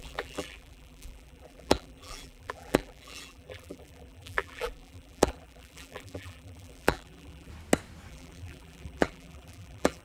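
Large knife chopping boneless mutton on a wooden tree-stump block: sharp, irregular knocks of the blade striking the wood, roughly one a second.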